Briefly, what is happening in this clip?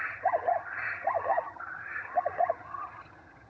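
Plains zebra barking.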